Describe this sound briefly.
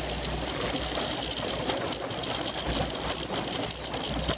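Steady wind rush and road rumble on the microphone of a camera mounted on a racing bicycle riding at speed.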